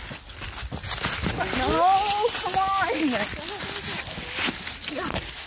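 Footsteps rustling through dry leaf litter, with an indistinct voice talking about two to three and a half seconds in.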